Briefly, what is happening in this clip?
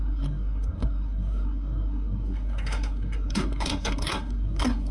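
Technics RS-D190W dual cassette deck's transport buttons and mechanism clicking and clunking.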